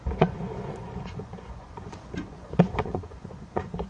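Handling noise from a camera being picked up and turned: a low rumble with a few sharp knocks, three of them standing out.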